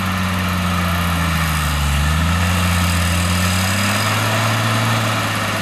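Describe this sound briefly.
Off-road 4x4's engine running steadily while the vehicle is worked out of deep mud.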